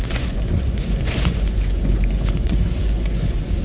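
Car cabin noise while driving on a wet street: a steady low rumble of engine and tyres on wet asphalt, with a few light ticks.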